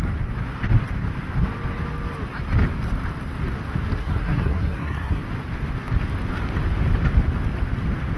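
Wind buffeting the camera microphone in gusts, heard as a rough low rumbling noise.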